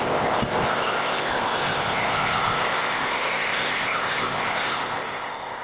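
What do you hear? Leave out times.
Freight train hauled by a Siemens ES 64 F4 (class 189) electric locomotive passing through a station without stopping.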